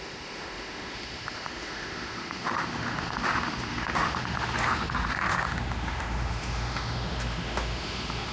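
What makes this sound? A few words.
footsteps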